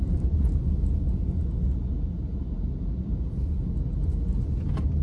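Steady low rumble of a moving car heard from inside the cabin, with a single click about five seconds in.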